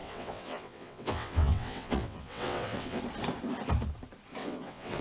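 A large cardboard box holding a die-cutting machine is handled and moved about, with several dull thumps and scraping, rustling cardboard.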